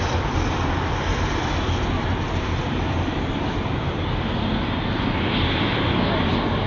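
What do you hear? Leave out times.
Boeing 737-600's CFM56 turbofan engines running at taxi idle.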